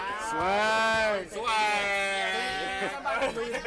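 A young man's voice making two long, drawn-out vocal calls. The first swoops up and back down; the second is held on one pitch for over a second, bleat-like.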